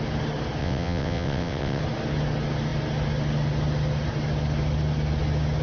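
A steady low hum over a soft, even hiss.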